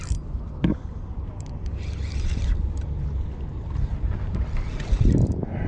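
Wind rumbling on the microphone and water washing around a small open boat, with a sharp click about half a second in.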